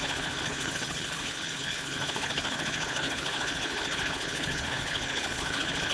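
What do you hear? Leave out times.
Helicopter cabin noise.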